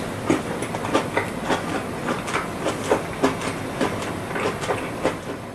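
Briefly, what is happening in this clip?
Close-up eating sounds of chashu pork and salad leaves being chewed.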